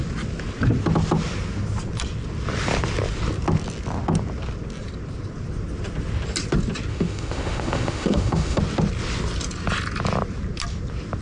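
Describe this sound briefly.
Scattered sharp clicks and knocks from the kayak and its fishing gear as the angler handles them alongside a moored boat, over a low background of water.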